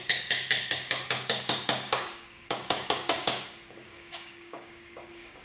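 A small metal wrench tapping lightly and quickly on the edge of a 3D print on its printer build plate, about five taps a second, to work the print loose from the plate without breaking it. Two quick runs of taps in the first half, then a few fainter taps.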